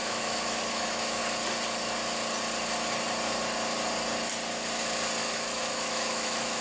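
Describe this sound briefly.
3M Elite Series 28506 5-inch pneumatic random orbital sander running on air, a high whine with a hiss.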